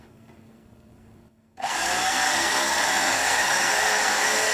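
A Syma X8C quadcopter's four new brushed motors and propellers spin up suddenly about two seconds in, with a short rise in pitch, then run on in a steady whine with propeller hiss. The motors are being run in to wear in their new brushes.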